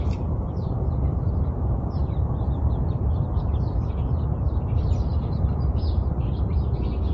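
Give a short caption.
Small birds chirping and twittering continuously, many short calls overlapping, over a steady low rumble.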